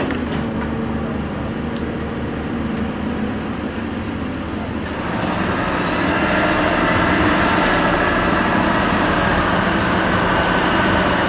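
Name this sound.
construction machinery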